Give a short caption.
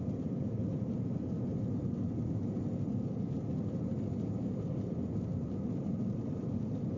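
Steady jet engine and airflow noise inside an Airbus A321's cabin during the climb after takeoff.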